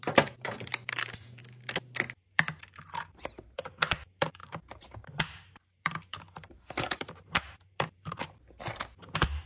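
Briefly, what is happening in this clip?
Plastic food containers and yogurt cups being handled and set into fridge drawers: a steady run of light clicks and taps, with snaps of container lid latches and a few louder plastic clatters, over a faint low hum.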